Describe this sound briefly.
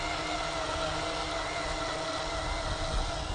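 Makita cordless drill running steadily, spinning a plastic line spool bolted in its chuck to wind monofilament fishing line off a reel.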